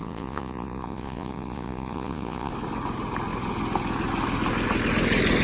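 A small farm tractor's engine running as it drives closer along a gravel road, growing steadily louder until it passes close by near the end.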